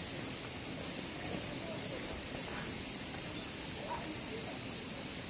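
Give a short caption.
Cicada chorus: a steady high-pitched shrill hiss whose top layer swells and drops back several times.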